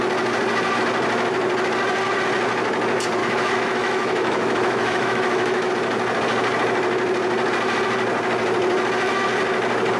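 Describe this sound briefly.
Giddings & Lewis 340T horizontal boring mill running, its spindle cutter machining a relief into the cast shaper frame to knock off high spots of casting flashing. A steady mechanical hum with a few held tones.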